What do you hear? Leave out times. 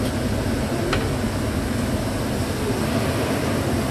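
Steady low rumble of cooking on a gas hob.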